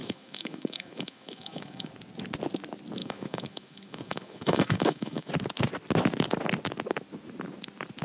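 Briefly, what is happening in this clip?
Fingers and long acrylic nails handling a wired earphone's inline microphone right at the mic.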